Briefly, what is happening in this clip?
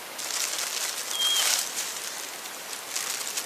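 Rustling of tall grass and plant stems with small crackles as a person moves through them picking fireweed by hand.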